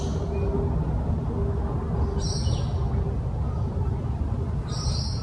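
Birds calling: three short, high calls about two and a half seconds apart over a steady low background noise.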